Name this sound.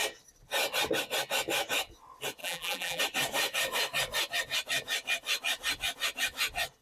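cylinder lapping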